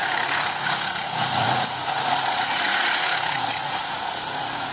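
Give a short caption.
Electric drill running steadily as its bit bores into a steel pipe, the bit kept wet with poured water, with a steady high squeal of metal being cut over the motor whine.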